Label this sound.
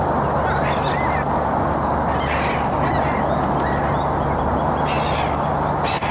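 bird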